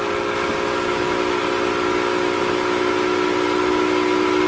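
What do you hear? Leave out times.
Towing motorboat's engine running steadily at speed, a constant pitched drone.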